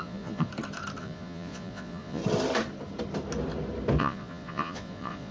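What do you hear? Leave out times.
Small metal clicks and taps of a hex key unscrewing a bolt on the rear fork bracket of a Xiaomi M365 electric scooter being taken apart.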